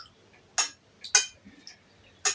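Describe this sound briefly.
A metal spoon clinking against a steel pot and a bowl as food is spooned out.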